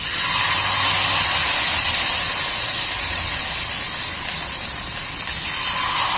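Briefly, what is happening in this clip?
Egg with corn kernels frying in hot oil in a nonstick pan.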